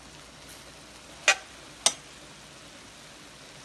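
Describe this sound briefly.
Broccoli, shrimp and egg sizzling faintly in a metal pan while a metal spatula stirs them, clacking sharply against the pan in three quick pairs of strikes.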